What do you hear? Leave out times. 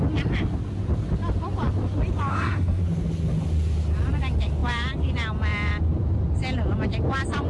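A boat's motor runs steadily, with wind buffeting the microphone.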